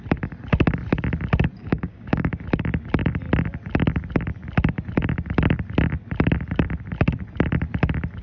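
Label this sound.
footsteps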